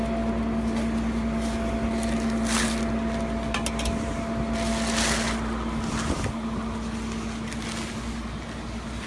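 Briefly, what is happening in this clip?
Vehicle engine and road noise heard from inside a moving vehicle.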